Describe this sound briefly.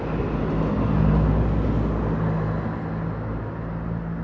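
A motor vehicle passing on the street.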